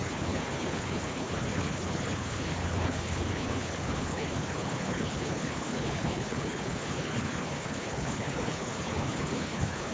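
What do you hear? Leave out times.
River rapids rushing over rock ledges, a loud, steady rush of water that does not change.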